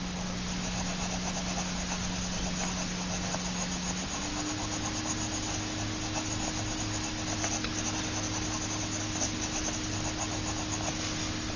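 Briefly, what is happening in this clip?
Drawing pencil scratching and rubbing on paper in quick, repeated small strokes as shading is laid in. A steady low hum runs underneath and shifts pitch a few times.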